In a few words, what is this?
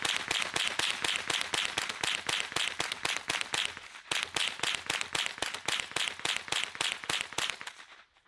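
rifle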